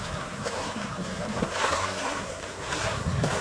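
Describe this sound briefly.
Wind buffeting the microphone over the wash of harbour water, a gusty rumble with no steady engine note.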